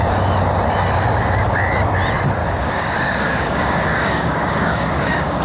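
A flock of birds calling, many short arched calls repeating and overlapping, over a steady low rumble.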